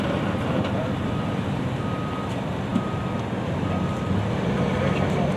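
Vehicle reversing alarm beeping about once a second, a single high tone, over the low steady running of a vehicle engine.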